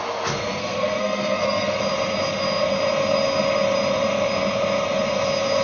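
Kärcher T 7/1 dry vacuum cleaner running steadily with a whine, its pitch stepping up slightly about a second in. A couple of knocks from the hose being handled near the start.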